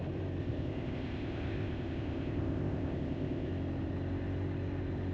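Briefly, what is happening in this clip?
Small single-cylinder off-road engine running at a fairly steady speed.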